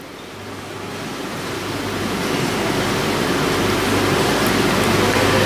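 Steady hiss of background noise with a low hum, growing gradually louder, with a few faint clicks.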